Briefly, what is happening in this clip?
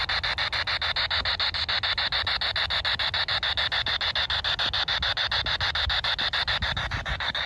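P-SB7T Spirit Box sweeping through the FM radio band: a continuous rush of radio static, chopped into rapid bursts as it steps from station to station.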